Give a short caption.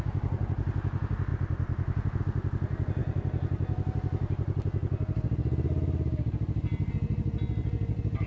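Motorcycle engine running at low revs with a steady, even pulsing while the bike rolls slowly.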